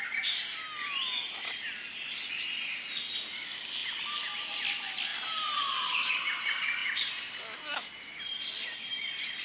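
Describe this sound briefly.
Tropical forest ambience: many birds calling at once, their chirps, whistles and falling notes overlapping over a steady high-pitched tone.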